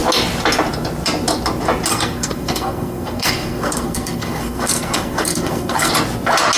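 Half-inch wrenches tightening 5/16 hex-head bolts and flange nuts on a steel roof-rack crossbar and upright, making a run of quick, irregular metal ratcheting clicks. A louder cluster of clicks comes near the end.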